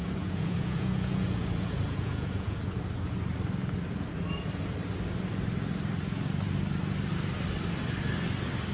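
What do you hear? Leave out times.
Insects droning at one steady high pitch, over a low steady rumble of background noise.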